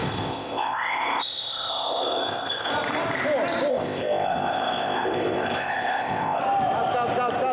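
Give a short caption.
Indoor basketball game heard in a gym hall: players and spectators shouting and talking, with a basketball bouncing on the hardwood court, all echoing in the large room.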